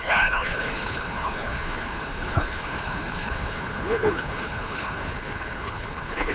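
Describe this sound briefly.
Steady rushing of river rapids around a whitewater raft.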